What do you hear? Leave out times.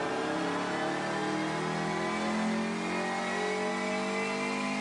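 Turbocharged 2.5-litre flat-four of a Subaru Legacy GT making full-throttle power runs on a chassis dyno. There are three runs in a row.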